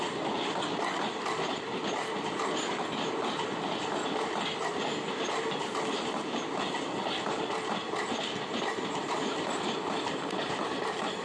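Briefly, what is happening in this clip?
Long train of Indian Railways passenger coaches rolling steadily past close by, the wheels clicking in a continuous clatter over the rail joints.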